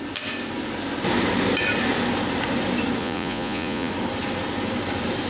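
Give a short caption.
Blacksmith's hammer striking hot steel on an anvil, in runs of quick blows with short pauses between. A steady rushing noise sits underneath.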